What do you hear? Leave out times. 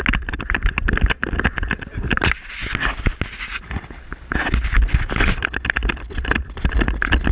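Body-mounted GoPro Hero 3 Black on a running dog's vest, knocking and rattling in quick, irregular strikes with each stride, over a low rumble of wind and rubbing on the microphone.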